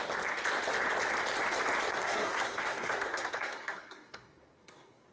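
Audience applauding: dense hand clapping that dies away about three and a half seconds in.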